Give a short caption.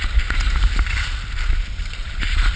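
Wind rumbling against the microphone of a downhill skier's action camera, with the steady hiss and intermittent scrapes of skis carving over packed snow.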